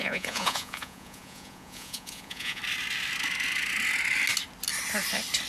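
Craft knife blade scoring a slit in a binder's thick 10-mil laminate cover: a scraping that lasts about two seconds from about halfway in and ends in one sharp click.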